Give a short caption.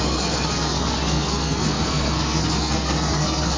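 Aircraft pushback tug's engine running steadily at work, a constant low hum under an even rushing hiss.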